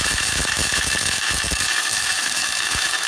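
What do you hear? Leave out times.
Cosmos electric blender running steadily, chopping raw peanuts in a small cup, with a constant motor whine.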